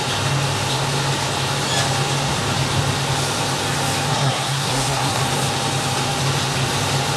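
Steady machine hum with hiss, like a fan or motor running, with a few faint small ticks of little parts being handled.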